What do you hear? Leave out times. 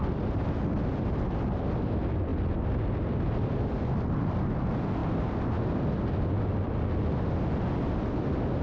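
Wind buffeting a helmet-mounted action camera's microphone at skiing speed: a loud, steady rumbling roar. Mixed in is the hiss and scrape of skis on groomed snow.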